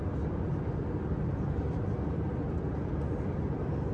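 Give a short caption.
Steady cabin noise of an Airbus A319 airliner in flight: an even rumble of engine and airflow that holds unchanged throughout.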